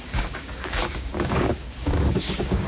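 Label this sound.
wind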